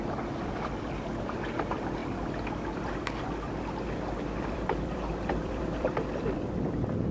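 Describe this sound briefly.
Water lapping and splashing against the hull of a wooden sailing boat under way, with irregular small clicks and ticks over a steady wash of wind and water.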